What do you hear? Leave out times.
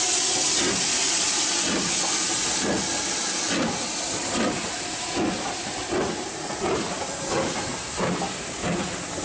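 Steady hiss of steam from a steam locomotive.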